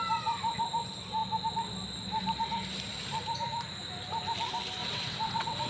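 Rapid runs of short, identical calls from an animal, several notes a second, stopping and starting again, over a steady high-pitched insect drone. A sharp click near the end.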